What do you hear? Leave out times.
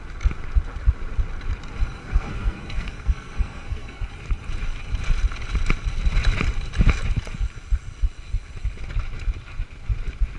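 Mountain bike descending a rough dirt trail: constant rumble and rattle of the tyres and bike over bumps, with sharp knocks from harder hits.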